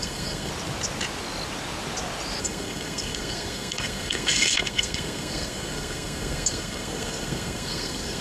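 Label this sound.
nature ambience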